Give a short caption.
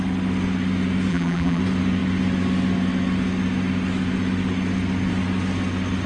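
Steady low droning hum.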